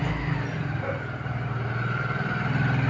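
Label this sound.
vehicle engine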